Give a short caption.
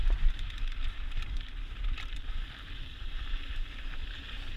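Mountain bike rolling along a dirt singletrack: tyre noise on the dirt with the bike rattling over bumps, and wind rumbling on the microphone.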